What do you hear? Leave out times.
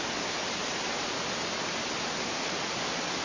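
Waterfall pouring over rock ledges into a pool: a steady, even rush of falling water.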